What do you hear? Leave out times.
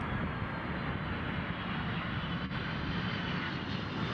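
Boeing 747-400 freighter landing at close range, its four jet engines running with a steady loud rush and a thin whine on top. The sound starts abruptly.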